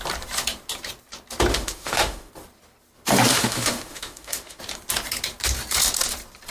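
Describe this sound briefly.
Trading-card box and foil pack being handled on a table.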